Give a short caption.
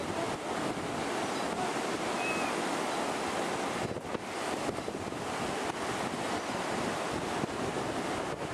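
Rough storm surf breaking and washing up the beach in a steady rush, with wind blowing across the microphone.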